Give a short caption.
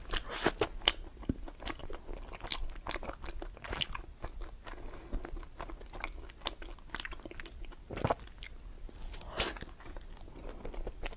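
Close-miked chewing and biting of a soft cream-filled mochi cake: a steady run of small mouth clicks and smacks, with a few sharper clicks scattered through.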